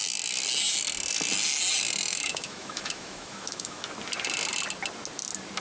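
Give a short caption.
Spinning reel's drag ratcheting as a hooked rainbow trout pulls line against the bent rod.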